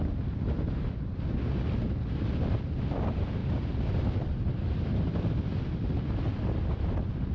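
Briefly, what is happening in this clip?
Heavy, steady wind buffeting on the microphone of a motorcycle riding a gravel track, with the bike's engine and its tyres on loose stones running beneath it.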